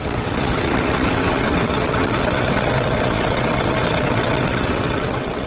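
A truck engine idling steadily, growing louder over the first few seconds and then easing off.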